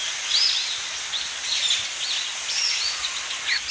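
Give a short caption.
Small birds chirping and singing, with many short high calls scattered throughout, over faint steady outdoor background noise.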